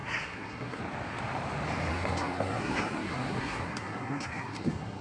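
A car passing along the street, its engine and tyre noise swelling to its loudest about two to three seconds in and fading, with one sharp knock near the end.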